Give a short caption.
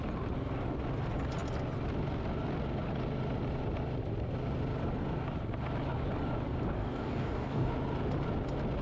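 ATV engine running as a steady low drone while the machine drives along a rough grassy trail, with wind rumble on the microphone.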